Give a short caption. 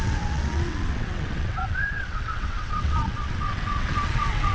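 Wind rushing over the microphone in paraglider flight.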